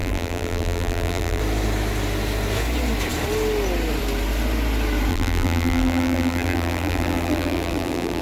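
Mitsubishi Canter dump truck's diesel engine labouring under load as it climbs a rough dirt slope, a steady low rumble that grows loudest as the truck passes close, about five seconds in.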